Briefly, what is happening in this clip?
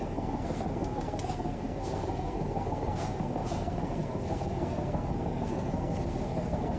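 An engine idling steadily, a low rumble, with a few faint ticks and clicks over it.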